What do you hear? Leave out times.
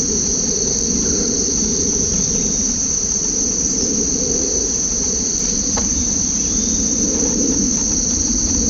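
Steady high-pitched insect chorus throughout.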